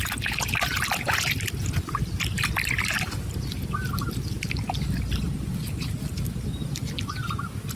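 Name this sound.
wet mud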